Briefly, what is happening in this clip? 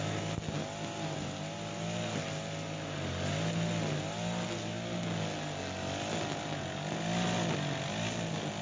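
Backpack brush cutter powered by an Ogawa GX35 single-cylinder four-stroke engine, running at cutting speed while its spinning nylon line cuts tall grass. The engine note wavers up and down as the line sweeps through the grass.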